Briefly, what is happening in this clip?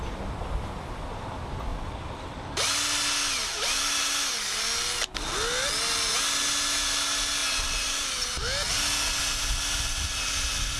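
Cordless drill boring through a knife handle, its motor speeding up and slowing down as the trigger is worked. After a cut, a small rotary pad sander whines steadily as it sands the handle.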